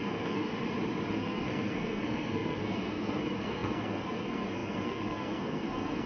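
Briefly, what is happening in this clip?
Steady rushing of a gas stove burner running under a large wok of simmering curry, unchanging in level.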